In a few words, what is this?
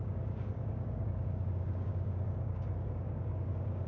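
boat engine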